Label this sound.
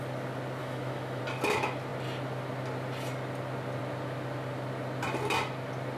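cooking pot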